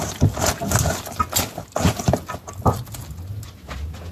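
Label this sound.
food mixing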